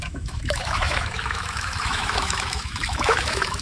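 Shallow muddy water splashing and trickling as it is stirred up, an uneven, continuous sloshing.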